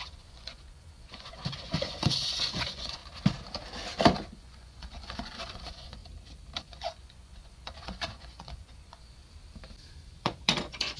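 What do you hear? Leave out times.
Small plastic parts of an SMP Gaoking model kit being handled and put down on a wooden floor, and pieces being clicked together.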